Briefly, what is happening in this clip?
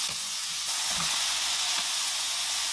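Oil sizzling in a nonstick frying pan as diced vegetables, ham and rice stir-fry for fried rice, with the repeated taps and scrapes of a spatula stirring.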